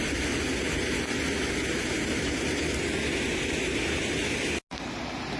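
Wind buffeting the microphone: a steady, loud, low rumble. It drops out for an instant about four and a half seconds in and then carries on.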